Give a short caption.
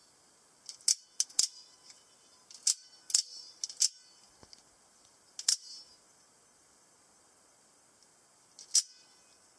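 Scarab D/E-style automatic spring knives firing their blades out and back: a series of sharp metallic snaps, about ten, irregularly spaced.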